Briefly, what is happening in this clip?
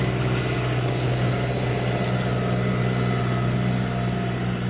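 John Deere tractor's diesel engine running steadily under load as it pulls a mounted plow through wet ground, its pitch holding even.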